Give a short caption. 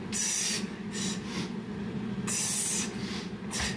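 A man breathing hard from burpees.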